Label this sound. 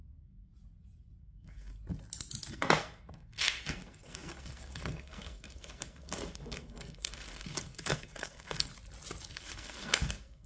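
plastic wrap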